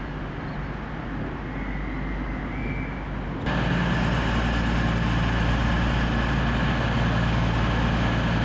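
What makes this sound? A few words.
diesel train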